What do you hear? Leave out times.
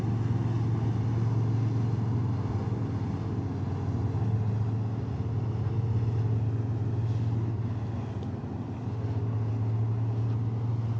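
Outboard engines of a center-console fishing boat running at cruising speed as it passes, a steady low hum.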